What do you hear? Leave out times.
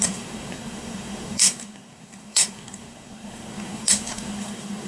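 Side cutters snipping off the excess leads of freshly soldered through-hole components on a circuit board.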